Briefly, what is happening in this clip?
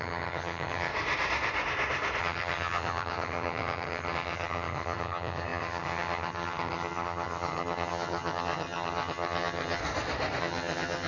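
A train approaching on the rails, its running noise growing steadily louder.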